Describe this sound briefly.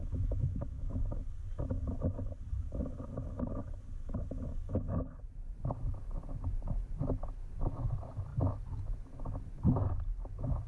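Water sloshing and slapping against a stand-up paddleboard on a light chop, over a constant low rumble and irregular buffeting on the microphone.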